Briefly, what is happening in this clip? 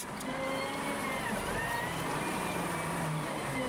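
Volvo BM 4300 wheel loader's diesel engine and hydraulics working under load while leveling dirt, sped up fivefold.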